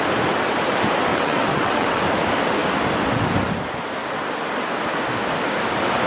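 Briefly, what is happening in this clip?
Small ocean waves breaking and washing up the beach, a steady rushing surf noise.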